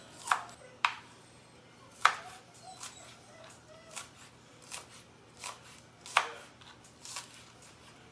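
Kitchen knife slicing green onions on a wooden cutting board: sharp taps of the blade on the board at an uneven pace of about one a second.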